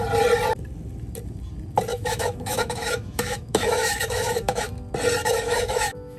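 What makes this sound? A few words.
ladle stirring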